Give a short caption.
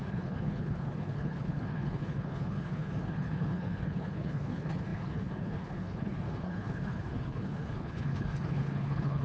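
Running noise of an E5 series Shinkansen heard inside the passenger cabin.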